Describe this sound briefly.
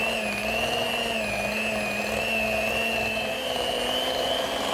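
Electric hand mixer running steadily, its beaters whipping cream cheese in a glass bowl: a constant motor whine that wavers a little in pitch.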